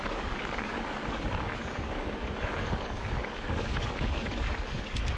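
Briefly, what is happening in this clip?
Wind buffeting a handlebar-mounted action camera's microphone, mixed with the steady rumble and small rattles of a mountain bike rolling over a rough gravel dirt track.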